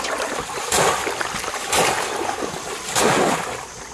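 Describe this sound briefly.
Bamboo polo fish trap being plunged into and lifted out of shallow river water again and again.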